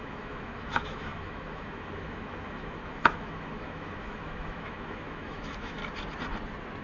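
Kitchen knife knocking on a plastic cutting board as chilies are cut: a sharp knock about half a second in, a louder one a little past the middle, and a few faint ticks near the end.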